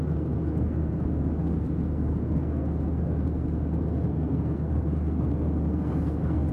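Steady roar of a Boeing 737-700's CFM56-7B jet engines and rushing air, heard inside the cabin during the climb after takeoff.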